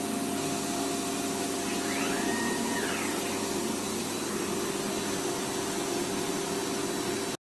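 CNC router engraving wood, its spindle cutting with dust extraction running steadily. About two seconds in, a brief whine rises, holds and falls. The sound cuts off suddenly near the end.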